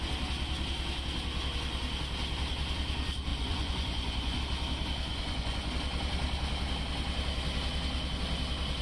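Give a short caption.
Large vertical band sawmill running steadily, a constant high whine over a low hum.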